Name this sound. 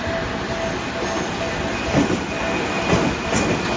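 train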